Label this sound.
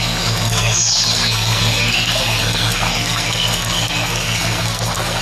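water stream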